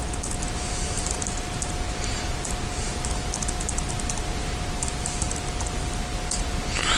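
Computer keyboard keystrokes as a terminal command is typed: faint clicks in short irregular runs, over a low steady hiss and a faint steady tone.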